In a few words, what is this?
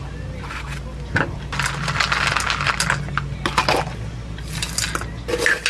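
food pouring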